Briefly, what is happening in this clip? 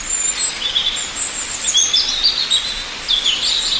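Pot of plum jam simmering with a soft, even bubbling hiss.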